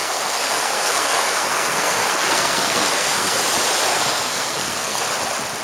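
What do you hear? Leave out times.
Small sea waves breaking and washing onto the shore.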